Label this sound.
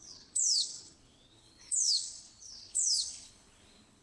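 white-eye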